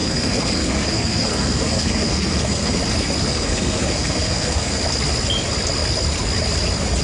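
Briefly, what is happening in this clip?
Low rumbles of distant thunder from a storm a couple of miles off, swelling a few times over a steady outdoor hiss, with a thin steady high tone above.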